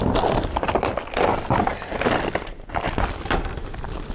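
Plastic wrapping on a boxed tool set being torn open with a fingernail and pulled off, crinkling and crackling in a run of sharp little clicks.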